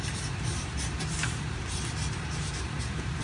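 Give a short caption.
Felt-tip marker writing on flip-chart paper, a few faint scratchy strokes, over a steady low hum.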